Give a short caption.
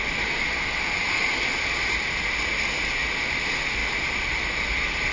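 Steady rush of water pumped over a sheet-wave surf machine's riding surface, running evenly throughout.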